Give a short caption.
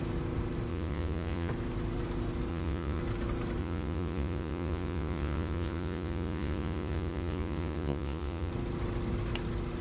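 A small engine running steadily at a constant speed.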